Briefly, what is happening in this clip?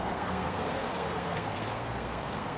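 Outdoor street ambience: a steady low traffic hum with faint murmuring voices.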